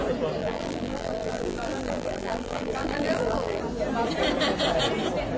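Indistinct chatter: several people talking over one another in a crowd, no single voice clear.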